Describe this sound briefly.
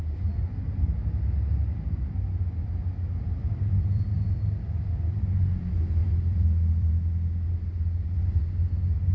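Volvo B8RLE bus's 7.7-litre six-cylinder diesel engine droning with road noise, heard from inside the passenger cabin while under way.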